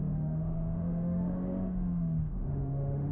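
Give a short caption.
Subaru BRZ's flat-four engine through a Borla stainless axle-back exhaust, heard from inside the cabin, accelerating through the gears.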